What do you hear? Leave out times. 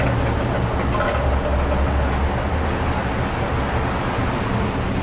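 City street traffic.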